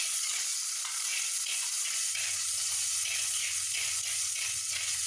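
Garlic, ginger, green chillies and curry leaves sizzling in hot oil in a clay pot, with a steel spoon scraping through them in repeated strokes as they are stirred. A low steady hum comes in about two seconds in.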